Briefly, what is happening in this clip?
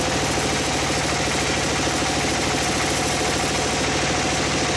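Band sawmill running steadily while its blade rips lengthwise through a teak log: a continuous, even machine drone with a low hum.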